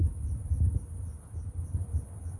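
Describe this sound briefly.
Crickets chirring steadily at a high pitch.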